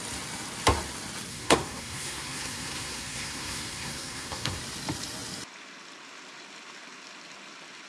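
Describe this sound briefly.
Diced chicken sizzling in a skillet on a camp stove, with sharp clicks and scrapes of a spatula stirring it against the pan.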